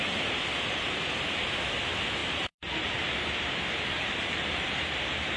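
Steady hiss of heavy rain, with a brief dropout about halfway through.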